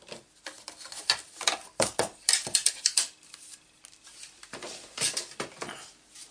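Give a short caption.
Clear acrylic die-cutting plates and paper scraps handled on a craft mat: a run of clicks, taps and rustles.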